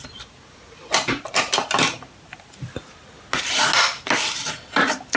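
Bone folder rubbed along the fold of a white cardstock card to crease it sharply: groups of short scraping strokes, the loudest about three and a half seconds in.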